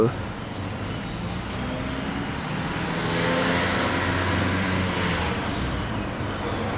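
Road traffic: a motor vehicle drives past, its engine and tyre noise swelling to a peak about three and a half seconds in and then easing off.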